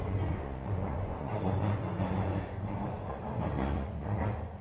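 Toronto subway train running in the station: a loud, steady rumble and hum that falls away sharply near the end.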